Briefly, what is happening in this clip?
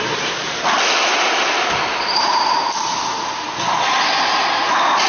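Racquetball rally in a walled court: several sharp smacks of the ball off racquets, walls and the wooden floor, echoing in the court, over a steady noisy background.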